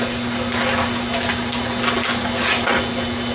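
Pages of a scrapbook photo album being turned and handled on a tabletop: a run of short rustles and taps, the loudest about two and a half seconds in.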